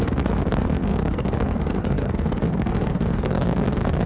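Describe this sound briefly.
Rocket launch: engines giving a steady, deep rumble with dense crackling over it.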